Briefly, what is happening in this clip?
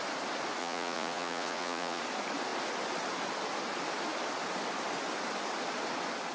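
A shallow river rushing steadily over rocks and small rapids, a constant full roar of water.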